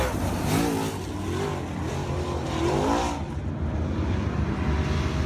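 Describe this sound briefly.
Dirt-track race cars running around the oval, a steady low engine drone with engines revving up in short rising surges several times as cars accelerate and pass.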